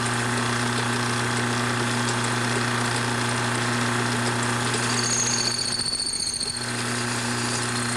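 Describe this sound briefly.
Watchmaker's lathe motor running with a steady hum as a tool takes light cuts in a spinning brass clock barrel.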